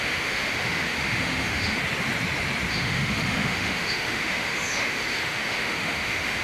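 Steady hiss of falling rain, with faint short high peeps about once a second from red junglefowl chicks and one falling chirp a little past halfway.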